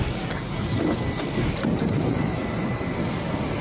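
A car door being opened: two faint clicks about one and two seconds in, from the handle and latch releasing, over low outdoor background noise.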